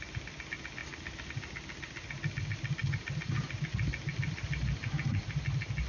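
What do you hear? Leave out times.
Model Stirling hot-air engines running, their small mechanism giving a faint, fast, even ticking.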